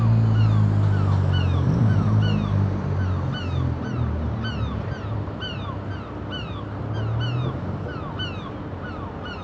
Soundscapes > Other
Saint Nazaire industrial seagulls
industrial, bridge, harbour, field-recording, docks, seagulls, ambiance, work, engine, port, Saint-Nazaire, boat, ship, industrie